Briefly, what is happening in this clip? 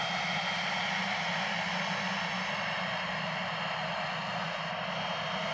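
Pilatus PC-24's twin Williams FJ44-4A turbofans running at low taxi power: a steady jet whine of several high tones over an engine rush.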